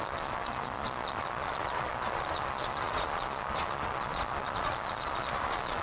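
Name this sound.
bird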